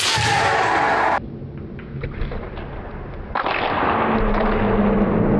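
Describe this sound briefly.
Kendo exchange: a bamboo shinai striking the opponent's kote (padded gauntlet), with shouted kiai and feet stamping on the wooden floor.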